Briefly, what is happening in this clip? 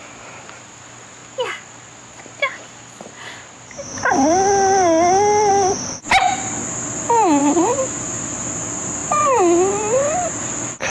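Italian greyhounds whining, howling and giving a few sharp, loud barks, in a string of short edited bits.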